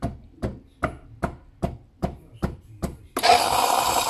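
Philips automatic espresso machine building up steam: eight regular clicks, about two and a half a second, then about three seconds in a loud steady hiss of steam bursts out through the milk frother, purging it of milk residue.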